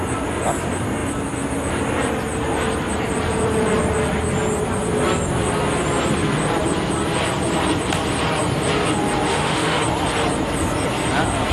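Steady rumble of a distant aircraft engine passing over, with faint voices and one sharp knock about two thirds of the way in.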